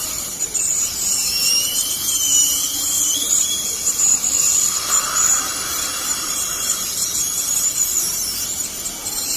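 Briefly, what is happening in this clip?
Ultrasonic dental scaler running against the molars while scaling deposits off the teeth: a high-pitched whine with the hiss of its water spray.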